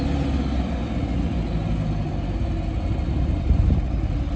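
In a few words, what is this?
car engine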